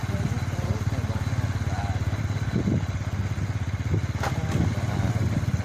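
Motorcycle engine running steadily while riding along, a fast, even exhaust putter that does not change.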